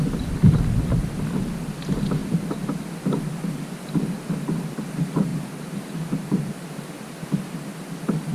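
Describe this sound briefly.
Water slapping and lapping against a plastic kayak hull.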